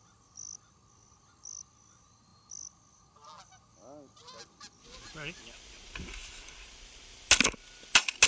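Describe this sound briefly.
Canada geese honking.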